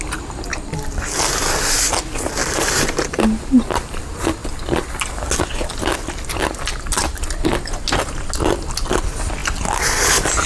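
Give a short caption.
Close-miked crunchy chewing of raw vegetables and green papaya salad, with many sharp crunches.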